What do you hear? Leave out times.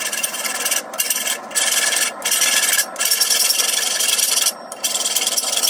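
Steel hand file rasping in repeated back-and-forth strokes over a forged half-inch steel round bar, smoothing its edges, with a few short pauses in the filing.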